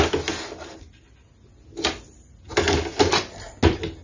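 Several separate clacks and knocks of a plastic embroidery hoop being handled and taken off an embroidery machine.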